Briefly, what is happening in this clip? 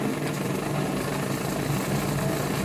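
Pre-war Hähnel No. 43 gasoline blowtorch burning.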